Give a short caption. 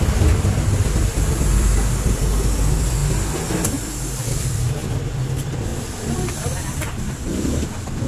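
Outdoor background noise.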